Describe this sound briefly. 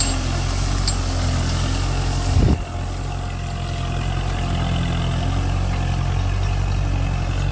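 Kubota MU4501 tractor's four-cylinder diesel engine running steadily under load as it pulls a tine cultivator through the soil.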